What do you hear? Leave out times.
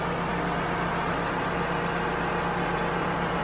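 Wood-Mizer LT35 portable bandsaw mill's engine running steadily.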